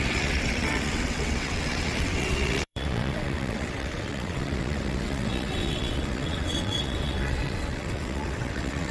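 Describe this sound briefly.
Busy road traffic of autorickshaws, motorcycles and buses.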